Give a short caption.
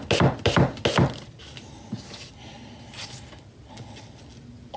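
A 300 mm Goko Kogetsu SK carbon-steel gyuto slicing an apple thin on a wooden cutting board, the edge tapping the board with each stroke.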